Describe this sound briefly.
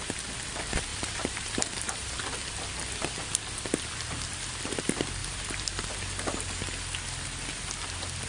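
Steady rain, a constant hiss with many separate drops ticking on a surface, and a low rumble underneath.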